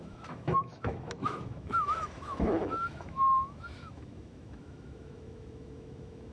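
Short wavering whistled notes mixed with clicks of handling, then a phone call's ringback tone, a steady hum that is faint at first and louder for a moment near the end.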